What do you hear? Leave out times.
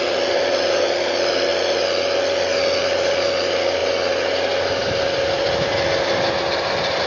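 Case IH Puma 225 tractor's six-cylinder diesel engine running steadily under load while pulling a planter across soil. It is quieter with a wavering pitch and a few low thumps in the first part.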